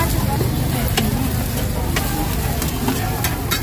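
Noodles and an egg roll sizzling on a large black griddle pan, with a metal spatula scraping and clinking against the pan a handful of times as the noodles are stirred.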